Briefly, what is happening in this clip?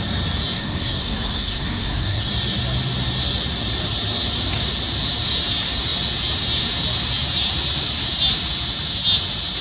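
A male dog-day cicada sings its mating call, a loud, high, shrill buzz.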